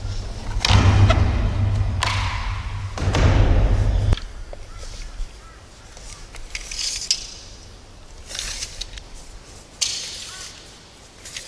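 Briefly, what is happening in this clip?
Handling noise as the plastic access lid on top of a corrugated steel water tank is worked loose and lifted off.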